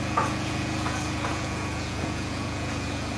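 A steady machine hum with a few light clicks and knocks, the sharpest about two-thirds of half a second in, as bulb parts are handled on a workbench.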